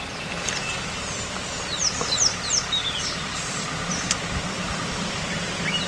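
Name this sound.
vehicle engine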